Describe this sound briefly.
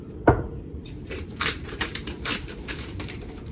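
Hand-twisted salt and pepper grinders being cranked, making a rapid series of short, crisp grinding clicks.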